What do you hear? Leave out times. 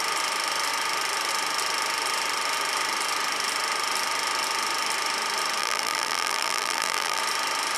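Film projector running: a steady mechanical whirr and hiss with a constant high whine, unchanging through the picture cuts.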